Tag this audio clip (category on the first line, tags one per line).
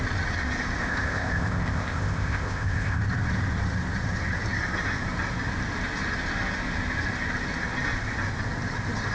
Soundscapes > Nature
artistic-intervention
raspberry-pi
phenological-recording
weather-data
nature
field-recording
sound-installation
natural-soundscape
Dendrophone
alice-holt-forest
modified-soundscape
data-to-sound
soundscape